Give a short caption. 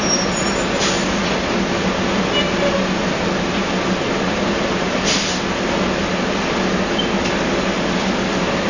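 Interior running noise of a 1998 Nova Bus RTS-06 city bus on the move: a steady engine and road drone.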